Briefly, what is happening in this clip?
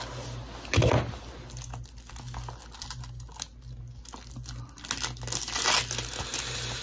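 Packaging being handled, crinkling and tearing.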